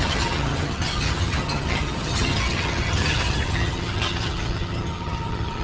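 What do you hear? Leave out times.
Hitachi ZX210 demolition excavator working: its diesel engine runs steadily under load, with the continuous crunching and clatter of masonry and debris as the demolition tool tears at the building.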